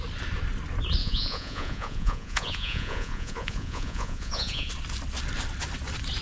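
A short, high two-note chirp repeating four times, about every second and a half to two seconds, over a steady low rumble and scattered light clicks.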